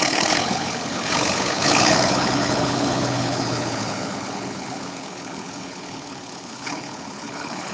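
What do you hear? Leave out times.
Landini 14500 tractor's diesel engine running steadily under load while pulling a mounted reversible mouldboard plough through stubble, growing louder and fading as it passes.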